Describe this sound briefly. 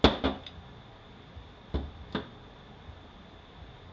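Steel parts of a 4F27E automatic transaxle clinking and knocking as it is taken apart by hand: a shaft with its gear and a clutch drum pulled out of the case and handled. A dozen or so sharp metal knocks come at irregular intervals, over a faint steady high tone.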